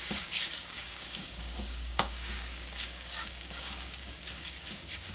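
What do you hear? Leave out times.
Rice and freshly cracked eggs sizzling in a large wok as they are stirred and swirled to break up the yolks.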